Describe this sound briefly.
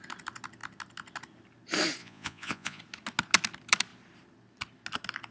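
Computer keyboard typing: runs of light, quick key clicks.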